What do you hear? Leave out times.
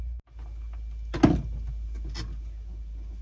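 Repeated knocks, taps and clatter of wood and hand tools as a pine counter-top is worked on, in several short clips that cut off abruptly.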